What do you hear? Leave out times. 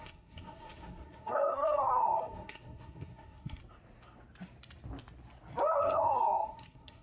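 Beagle puppies barking in about six short bouts during play, some barks drawn out into a falling bay, with light scuffling and scratching between bouts.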